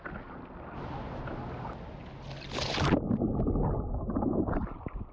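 Choppy water sloshing and splashing against a sea kayak's hull as it is paddled, with one loud splash about two and a half seconds in.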